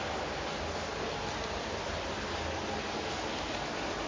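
Steady, even hiss of background noise with a faint low hum underneath.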